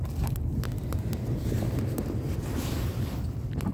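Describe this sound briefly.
Wood campfire crackling, with many sharp irregular pops over a low steady rumble of flame.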